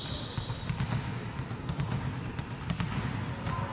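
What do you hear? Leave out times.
Indoor volleyball play in a large hall: a volleyball struck and bouncing on the court in repeated sharp knocks, with players' voices throughout.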